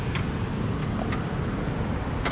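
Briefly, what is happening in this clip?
City street traffic: a steady rumble of motorbikes and cars passing.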